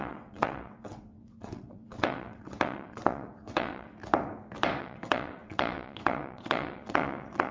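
Kitchen knife slicing raw bitter gourd on a plastic cutting board: a steady run of sharp knocks of the blade hitting the board, about two a second.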